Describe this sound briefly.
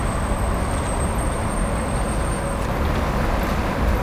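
Steady riverside city ambience: a low hum of distant traffic with wind rumbling on the microphone.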